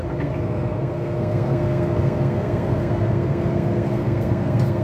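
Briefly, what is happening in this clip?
Inside a Hong Kong MTR M-Train (Metro Cammell electric multiple unit) in motion: a steady rumble of wheels on track under a hum of traction motors.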